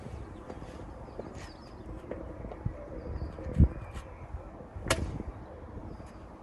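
A golf pitch shot: a single sharp click of the club striking the ball about five seconds in, with a dull low thump a little over a second before it. Faint bird chirps in the background.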